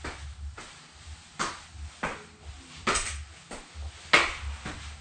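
Footsteps on stairs and a concrete floor, a handful of separate knocks over a low rumble of camera handling.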